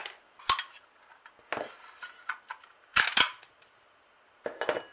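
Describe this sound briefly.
Cordless drill running in two short bursts.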